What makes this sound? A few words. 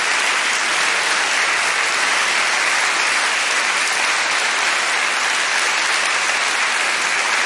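applause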